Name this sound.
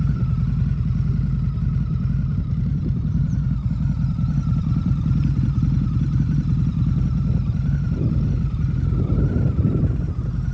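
motorcycle engine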